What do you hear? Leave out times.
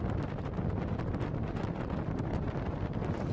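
Wind buffeting the microphone while riding in a moving vehicle, over steady road and engine noise, with many small rattles and knocks.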